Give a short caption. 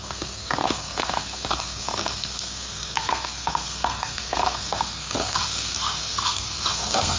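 Chopped onion and green pepper sizzling in butter in a cast-iron skillet, with a metal fork scraping and clicking against the pan as it stirs.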